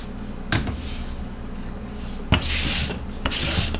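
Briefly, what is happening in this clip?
Plastic trading-card holders and sleeves being handled on a table: a few light clicks and taps, with short rubbing, sliding sounds between them.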